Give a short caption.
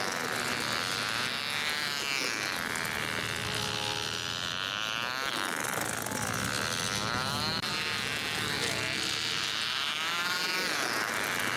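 Small model diesel engine of a 1950s-style rail racing car running at high revs, its whine rising and falling in pitch over and over as the car laps past on the track.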